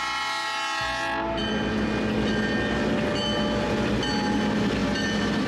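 A diesel locomotive's air horn sounds one long chord that stops about one and a half seconds in. The engine then rumbles and the wheels clatter as the locomotive and its train roll past.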